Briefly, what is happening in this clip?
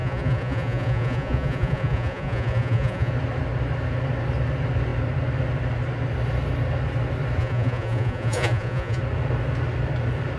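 Steady low rumble of a lit gas stove burner heating an aluminium saucepan of water.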